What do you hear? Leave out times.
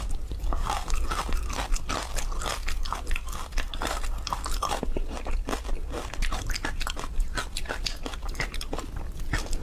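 Close-miked biting and chewing of a frozen, matcha-coated chunk of ice: dense, irregular crunching and crackling as the ice breaks between the teeth.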